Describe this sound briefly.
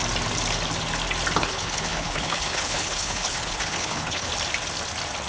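Chicken pieces deep-frying in a wok of hot oil: a steady sizzle with dense crackling.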